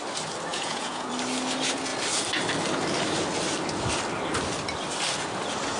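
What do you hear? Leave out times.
Metal hand trowel digging into soil: gritty scrapes and scoops with a few sharp clinks, about four, spread through the stretch.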